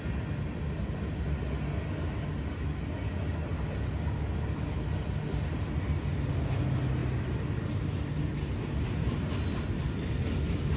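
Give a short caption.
Union Pacific freight train rolling past, a steady heavy rumble of its cars on the rails.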